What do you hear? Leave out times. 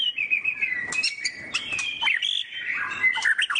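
White-rumped shama (murai batu) singing continuously: a long, varied run of rich whistles, quick trills and sweeping notes in rapid phrases, broken by a few short pauses.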